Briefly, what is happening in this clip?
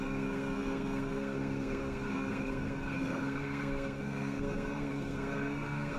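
Motorboat engine running at a steady pitch as the boat moves across choppy water, with water and wind rushing underneath.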